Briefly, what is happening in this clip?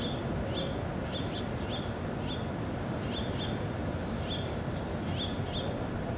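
Crickets' steady high-pitched trill.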